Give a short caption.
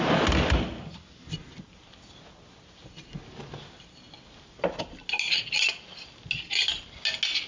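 Wooden workbench drawer being slid and steel carving tools clinking and clattering against each other and the wood as they are picked through, in uneven spells of noise with short pauses.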